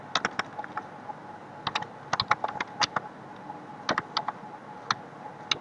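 Computer keyboard keystrokes: typing in short, irregular bursts of clicks with brief pauses between them.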